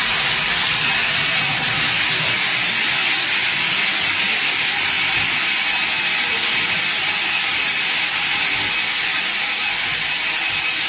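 Wesort 6SXZ-68 optical colour sorter running on soybeans: a steady hiss from its compressed-air reject jets, mixed with beans streaming down the chutes into the buckets.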